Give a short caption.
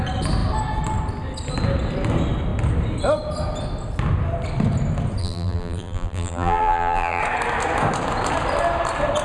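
Basketball being dribbled and bounced on a hardwood gym floor during a game, mixed with players' and spectators' shouting, echoing in a large gymnasium.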